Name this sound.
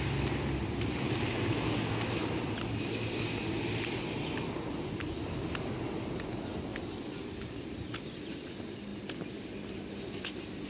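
footsteps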